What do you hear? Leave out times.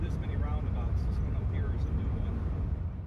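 Steady low engine and road rumble heard from inside the cabin of a 1939 supercharged Graham four-door sedan cruising.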